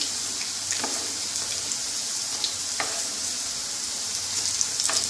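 Besan-battered drumstick-flower pakoras deep-frying in a kadai of hot oil: a steady sizzle, with a few faint taps as a wooden spatula turns them.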